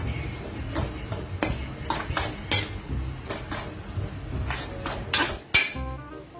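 Metal spatula scraping and knocking against a metal wok while stirring rice noodles: irregular clinks and scrapes, one or two a second, with the sharpest knock about five and a half seconds in.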